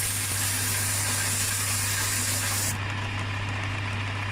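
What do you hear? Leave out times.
Belt sander humming steadily with its abrasive belt running.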